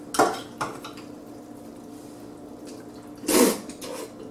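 Chopsticks tapping and stirring in a pot of instant noodles, two short sounds near the start, then a single short slurp of noodles about three and a half seconds in.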